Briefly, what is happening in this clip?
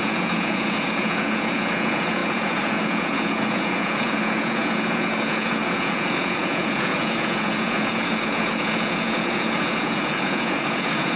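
Inside a ZiU-682G trolleybus under way: a steady hum and whine of the electric running gear with road noise.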